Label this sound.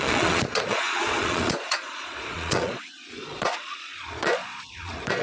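hammer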